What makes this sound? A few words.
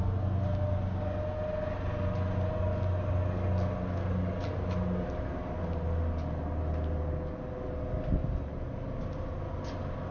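machine hum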